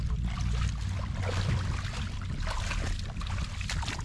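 Legs wading through shallow, muddy water, sloshing and splashing irregularly with each step, over a steady low rumble.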